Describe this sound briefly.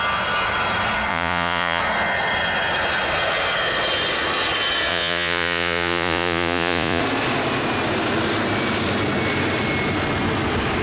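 Airbus A320's twin CFM56 turbofan engines at takeoff power as the jet lifts off and climbs away.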